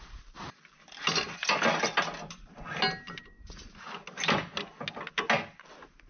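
Metal clanks, knocks and rattles from a skid-steer trencher attachment being handled, a scattered series of clinks with a brief metallic ring about two and a half seconds in.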